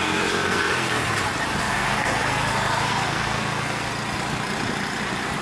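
Diesel-electric locomotive engine running steadily as it hauls a passenger train toward the listener, with a low hum and an even level throughout.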